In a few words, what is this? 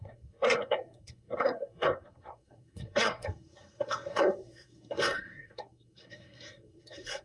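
drain valve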